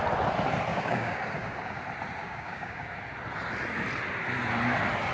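Road traffic passing: a steady tyre rush that fades about halfway through and swells again near the end.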